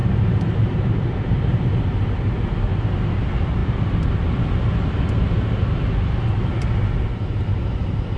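Steady in-cabin road, wind and engine noise of an Opel Insignia A at motorway speed, about 170–176 km/h, with the speed slowly rising.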